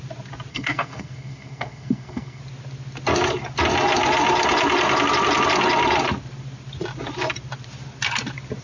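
Bernina 1010 home sewing machine running a straight stitch: a sharp click about a second in, then the machine starts about three seconds in, stitches steadily for about three seconds and stops, with light fabric handling around it.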